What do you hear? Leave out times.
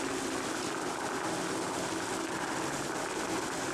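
Spiced rasam broth boiling hard in a pot on the stove: a steady fizz and patter of bursting bubbles.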